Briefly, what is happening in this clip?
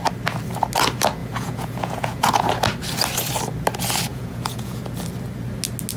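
Hands handling a plastic tub of jelly cube slime.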